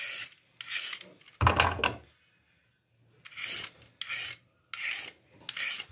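Handheld vegetable peeler scraping the skin off a carrot in short repeated strokes, about seven in all, with a pause of about a second near the middle. The third stroke, about one and a half seconds in, is the loudest and ends in a knock.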